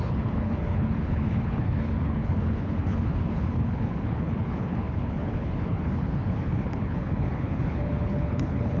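Steady low rumble of outdoor background noise with a few faint steady hums, unchanging throughout.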